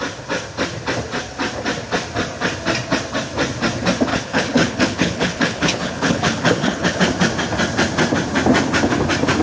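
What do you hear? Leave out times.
Isle of Man Railway narrow-gauge steam locomotive No 15 "Caledonia", an 0-6-0 tank engine, working a train away.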